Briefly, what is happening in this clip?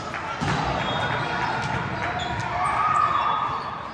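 Indoor volleyball play in a large, echoing gym: players shouting to each other, short high sneaker squeaks on the court, and the ball being struck.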